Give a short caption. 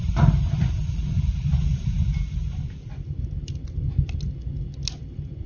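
Logs burning in an open wood stove: the fire crackles and pops in sharp, irregular snaps over a low, steady rush of flame.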